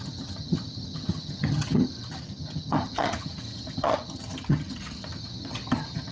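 Tight-fitting plastic bucket lid being pried off by hand, its rim popping and snapping free of the bucket in a series of sharp plastic cracks between about one and a half and four and a half seconds in.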